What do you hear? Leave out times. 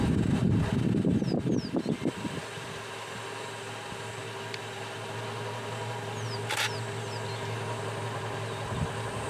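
Outdoor bush ambience: a steady faint hum with a thin high tone, broken by irregular low crackling and rumbling bumps on the microphone.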